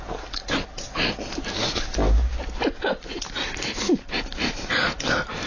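Close-miked eating noises: wet slurping and chewing on spiny lobster meat, with clicks and cracks as the shell is handled and cut with kitchen shears.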